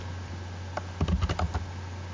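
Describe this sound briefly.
Typing on a computer keyboard: quick runs of keystrokes in three spells with short pauses between, over a low steady hum.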